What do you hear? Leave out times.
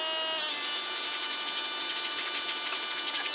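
Airbrush spraying orange paint onto a clear plastic crankbait blank.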